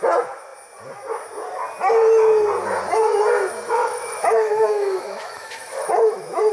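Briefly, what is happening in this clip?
Hunting dogs barking and baying.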